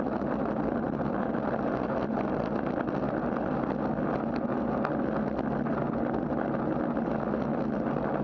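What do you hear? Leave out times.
Steady rushing noise of a bicycle rolling along wet asphalt: wind buffeting the camera microphone mixed with tyre hiss on the wet road surface, even in level throughout.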